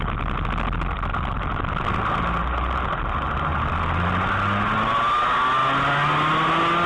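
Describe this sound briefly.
Racing kart's two-stroke engine heard from on board.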